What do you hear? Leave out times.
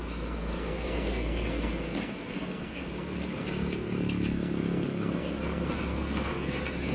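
Road traffic passing close by.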